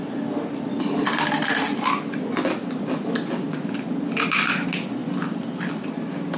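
A crisp, dry panipuri shell (puri) crunching as it is eaten, in two short bursts about one and four seconds in. A steady low hum runs underneath.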